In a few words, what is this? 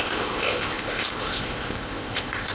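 digging bar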